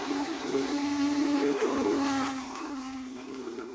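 Union Pacific Big Boy No. 4014 steam locomotive's whistle blowing one long chord of several steady notes over a hiss as the engine passes close by. The blast eases slightly about two and a half seconds in.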